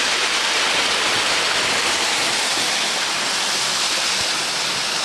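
Water rushing steadily at a canal lock, a continuous hiss of falling water that slowly gets quieter.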